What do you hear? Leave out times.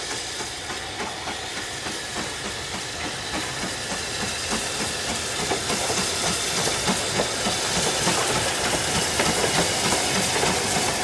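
Steam locomotive hauling a freight train of steel mineral wagons and a brake van, with steam hiss and exhaust growing louder as it approaches.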